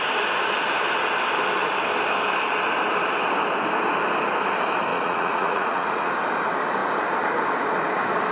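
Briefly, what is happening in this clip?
Jet airliners' engines during landings, a loud steady rushing noise.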